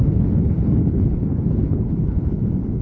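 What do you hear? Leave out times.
Wind buffeting the microphone of a camera on a moving bicycle: a loud, steady low rumble.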